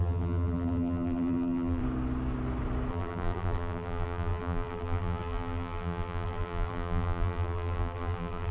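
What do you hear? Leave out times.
Dual-motor electric scooter at speed, accelerating to about 30 mph. Wind buffeting the handlebar microphone and tyre roar make a loud, steady low rumble, with a thin whine from the hub motors rising slowly in pitch.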